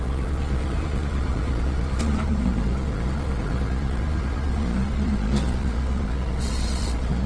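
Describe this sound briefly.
Kubota L48 tractor-loader-backhoe's four-cylinder diesel engine running steadily while the front loader is worked. A higher tone comes in briefly a few times.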